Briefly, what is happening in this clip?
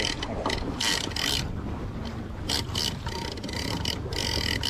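Penn International 50VISW lever-drag big-game reel being cranked under the load of a hooked bluefin tuna: rapid, irregular clicking of the reel's gears over a steady high whine.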